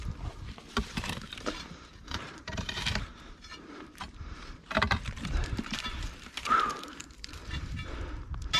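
Irregular knocks, scrapes and rustling as a long pole is worked against rock and pushed through dry scrub into a crevice.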